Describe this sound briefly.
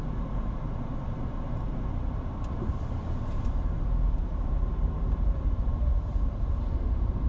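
Car driving through city traffic.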